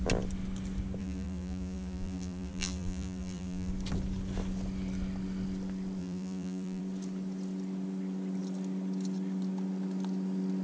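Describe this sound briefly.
Yamaha 25 hp two-stroke outboard motor running steadily, an even hum.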